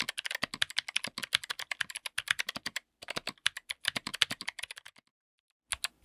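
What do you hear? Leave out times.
Fast typing on a keyboard with Chosfox x Kailh Arctic Fox clicky switches and MT3 keycaps, on an FR4 plate in an aluminum case: a dense patter of sharp clicks.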